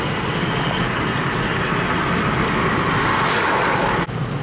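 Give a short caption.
2008 Toyota Auris 1.6 manual being driven, heard from inside the cabin: steady engine and road noise.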